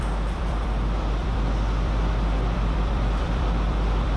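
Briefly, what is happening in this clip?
Table tennis ball clicking off the rackets and table in quick exchanges.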